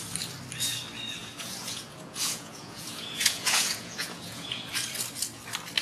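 Dry leaf litter rustling and crackling under monkeys moving and foraging on the ground, with a few short high chirps.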